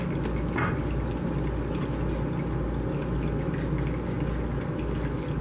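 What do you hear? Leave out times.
A deck of tarot cards being shuffled by hand.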